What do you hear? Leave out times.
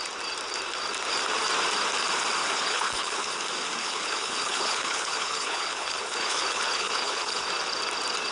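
Engine idling at about 1,000 rpm, heard from inside the cab, with a steady, rapid mechanical ticking and rattling over a hiss.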